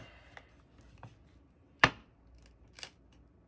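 Plastic pry tool scraping and clicking along the edge of a cracked phone screen as it is prised off the frame, with one sharp snap about one and a half seconds in.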